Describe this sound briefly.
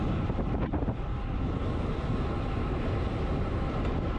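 Loud, steady wind rush on the camera microphone of a road bike descending at about 50 km/h.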